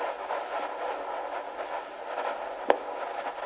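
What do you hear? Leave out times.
Fetal Doppler monitor's speaker giving a rapid pulsing whoosh over hiss.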